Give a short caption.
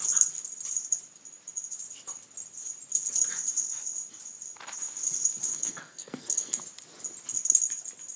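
Two small dogs playing rough with each other, making short, irregular play noises that come and go.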